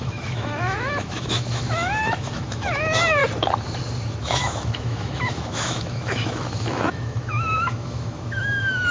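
Dog whining in a string of short, high-pitched calls that rise in pitch, then in longer, steadier whines near the end, with rustling on the cushions between them and a steady low hum underneath.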